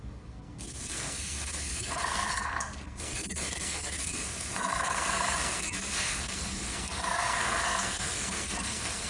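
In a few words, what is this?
airbrush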